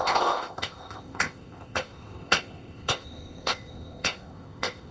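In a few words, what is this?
hammer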